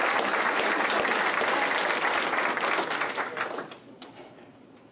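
Audience applauding, many people clapping at once; the clapping dies away about four seconds in.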